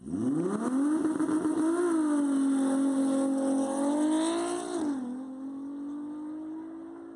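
Six-cylinder turbocharged Audi A3 launching hard from the drag strip start line on low wastegate boost for a first test run. The engine note climbs steeply and then holds high, with a pitch drop at a gear shift about four and a half seconds in. It then fades as the car pulls away down the track.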